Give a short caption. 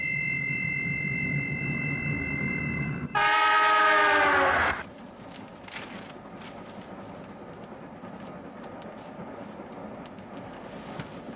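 Passenger train running with a steady low rumble and some wheel clatter.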